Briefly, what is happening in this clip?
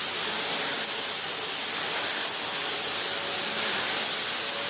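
Vacuum cleaner running steadily, its floor head pushed over carpet: a constant rush of air with a steady high whine from the motor.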